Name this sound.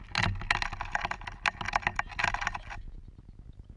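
bird bathing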